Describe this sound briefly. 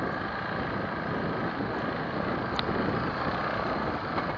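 Trials motorcycle engine running as the bike rides down a rocky trail, heard from on board, the level swelling and easing with the ride.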